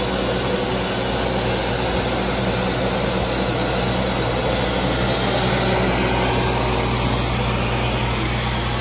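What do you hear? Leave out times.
Steady running noise of a Becker VTLF 250 dry rotary-vane vacuum pump supplying the CNC router's vacuum table.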